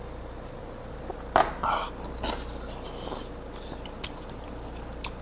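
Table-side eating sounds: a sharp knock about one and a half seconds in, then small clicks of a metal spoon against an earthenware bowl of sundae-gukbap, with chewing.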